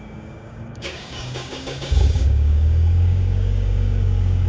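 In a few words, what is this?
car exhaust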